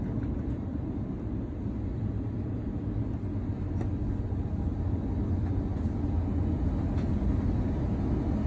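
Steady low rumble of an Airbus A321 airliner's engines and wheels, heard inside the cabin as it rolls along the runway after landing. The noise grows a little louder in the second half.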